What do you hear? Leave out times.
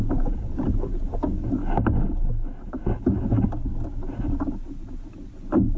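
Water lapping and splashing against a kayak's hull.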